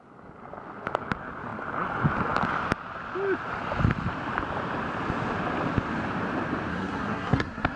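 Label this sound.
ocean surf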